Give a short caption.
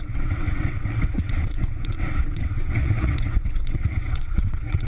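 Snowboard running over snow, picked up through a camera housing mounted on the board.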